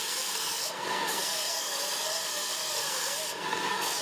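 Die grinder with a small abrasive wheel grinding into a steel motorcycle drive chain link, throwing sparks, to cut off extra links and shorten the chain. A steady high grinding hiss over a motor whine that wavers in pitch as the wheel loads up. The grinding breaks off briefly about a second in and again near the end.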